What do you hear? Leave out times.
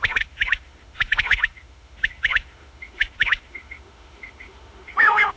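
Common quail calling: many short, sharp notes, often in quick groups of two or three.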